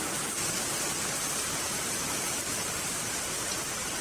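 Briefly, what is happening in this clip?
Chopped tomatoes sizzling steadily in a hot frying pan.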